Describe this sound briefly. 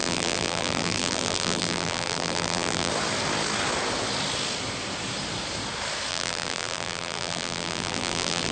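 Turboprop airliner engines running steadily on the ground: a loud propeller drone made of several steady hum tones, with a thin high whine above it.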